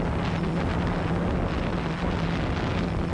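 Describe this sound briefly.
Steady buzzing hum of a small quadcopter drone's propellers, with wind rushing over the microphone.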